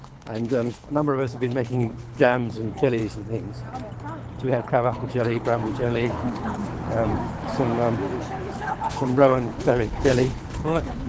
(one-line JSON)
{"title": "Walk Three: Wild food walk", "date": "2010-10-04 16:01:00", "latitude": "50.39", "longitude": "-4.10", "altitude": "67", "timezone": "Europe/London"}